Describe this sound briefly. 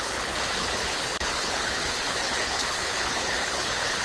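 A steady, even rushing hiss without pitch.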